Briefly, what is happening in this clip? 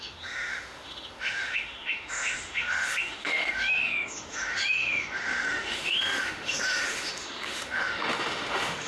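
Garden loppers cutting through branches.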